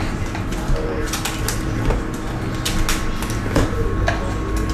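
Panini Prizm basketball cards being handled and set down by hand: irregular light clicks and taps, the sharpest about three and a half seconds in, over a faint steady hum.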